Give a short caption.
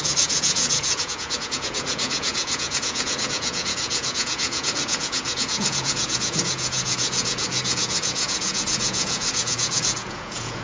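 220-grit sandpaper held by hand against an offset-turned wooden hammer handle spinning on a wood lathe: a fast, evenly pulsing rasp over the lathe's low hum.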